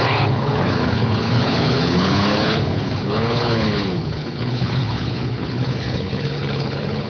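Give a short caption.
Demolition derby cars' engines running and revving across the dirt arena, their notes repeatedly rising and falling.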